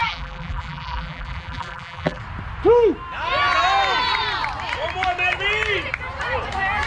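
Several high-pitched voices of softball players and spectators shouting and cheering during play, overlapping loudly from about two and a half seconds in. Just before the shouting there is a single sharp knock.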